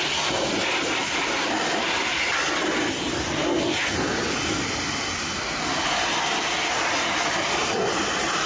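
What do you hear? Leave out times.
Pressure washer jet spraying a steady hiss of water onto a car's engine bay and frame, rinsing off foaming engine degreaser.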